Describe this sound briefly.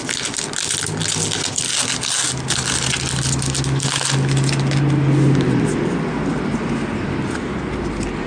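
Foil wrapper of a Panini Prestige basketball card pack crinkling and tearing as it is opened by hand.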